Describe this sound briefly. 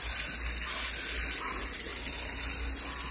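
Night chorus of frogs and tree frogs: a steady high-pitched trilling throughout.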